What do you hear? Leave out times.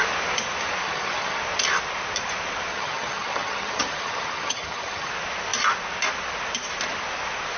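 Metal spatula knocking and scraping against a stainless steel wok as pork and diced vegetables are stirred.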